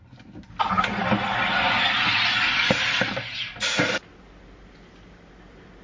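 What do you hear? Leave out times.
SodaStream home carbonator: a few clicks as the bottle is fitted.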